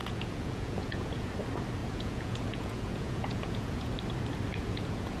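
Close-miked chewing of mochi ice cream, with short wet mouth clicks scattered through, over a steady hiss.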